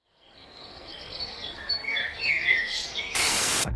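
Birdsong ambience fading in from silence: chirping calls over a soft hiss, cut off near the end by a loud burst of noise lasting about half a second.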